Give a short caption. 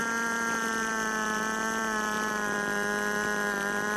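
Stihl two-stroke chainsaw running at high revs while ripping lengthwise through a santol log in freehand milling.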